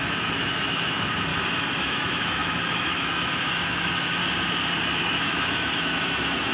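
Kaset Pattana 'Ngoen Mee' small crawler rice combine harvester running steadily under load as it cuts and threshes flattened, waterlogged rice, a continuous even engine and machinery drone.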